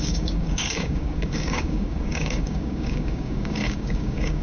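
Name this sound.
chewing food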